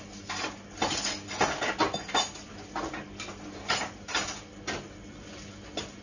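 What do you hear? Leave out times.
Kitchen utensils and containers clinking and clattering on a counter.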